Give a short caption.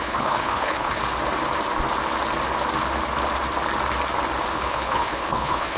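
Chicken tapa bubbling and sizzling in a thick, syrupy sauce in a frying pan as the sauce boils down to a glaze.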